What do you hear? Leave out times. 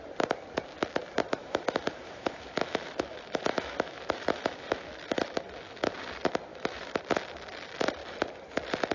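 Fireworks display.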